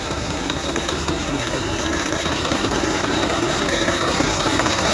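Diesel truck engine idling steadily, growing a little louder.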